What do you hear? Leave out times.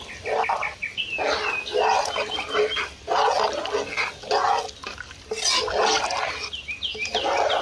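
Animal sounds.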